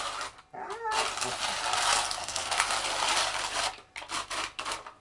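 A can scraping and clattering across concrete paving slabs as a standard schnauzer pushes it along with its nose, in two long scraping runs followed by a string of separate knocks near the end. A brief wavering cry comes about a second in.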